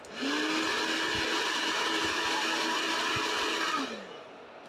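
Hand-held hair dryer switched on and blowing steadily for about three and a half seconds, its motor whine rising to speed at the start and falling away when it is switched off near the end.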